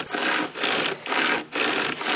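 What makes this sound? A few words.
pocket chainsaw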